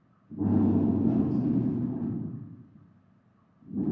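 Aluminium scoop coater scraping across the stretched mesh of a screen-printing frame, a coarse low rumble that starts suddenly about half a second in and fades out over about two seconds. A similar noise starts again near the end.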